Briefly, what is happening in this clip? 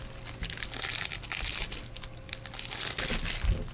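Trading-card pack wrappers crinkling and crackling in a run of quick irregular rustles as packs are torn open and the cards handled.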